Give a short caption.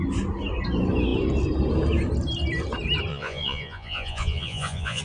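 Birds chirping and calling, many short overlapping calls.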